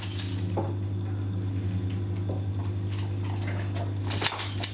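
Two short bursts of light clinking and rustling, one at the very start and one about four seconds in, over a steady low hum.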